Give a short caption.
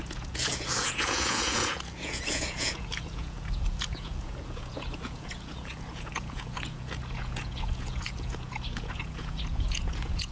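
People eating at close range: chewing.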